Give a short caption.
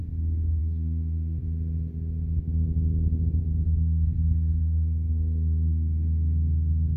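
A motor running steadily at a constant speed: a loud, even, low hum with a stack of steady tones.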